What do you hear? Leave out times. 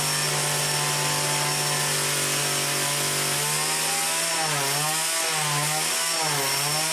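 Homemade gasoline-powered vacuum cleaner's small petrol engine running steadily under load as it vacuums, a bit loud.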